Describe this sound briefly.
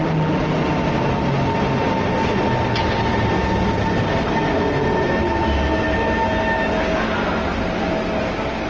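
Siemens C651 metro train braking to a stop at an underground platform.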